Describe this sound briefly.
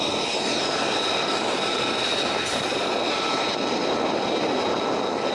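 Jet engines of a close formation of F-35 fighters and large transport aircraft taxiing.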